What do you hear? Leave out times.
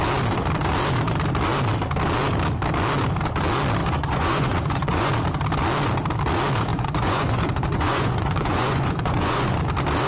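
Supercharged nitromethane V8 of an AA/FD slingshot dragster running with a rough, loping beat, heard from the cockpit.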